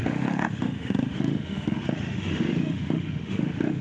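Several motorcycle engines running at idle, a continuous low rumble.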